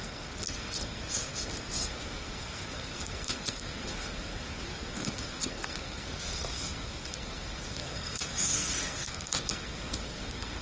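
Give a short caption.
Hobby knife cutting through the tick marks of a balsa wood sheet: intermittent short scratchy cuts and clicks of the blade.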